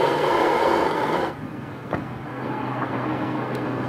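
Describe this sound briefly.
Outdoor propane turkey-fryer burner running with a steady rush of burning gas.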